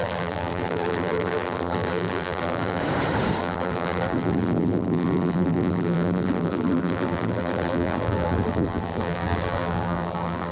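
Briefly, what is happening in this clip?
Embraer regional jet's twin turbofan engines on landing approach and rollout, a continuous jet engine noise with a steady high whine.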